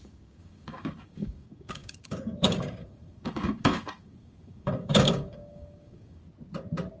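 Waffles being slid down into the single wide slot of a Maxim ET-9 toaster, scraping and knocking against the slot's guides in a string of short rubbing scrapes and clunks. The two loudest come about two and a half and five seconds in.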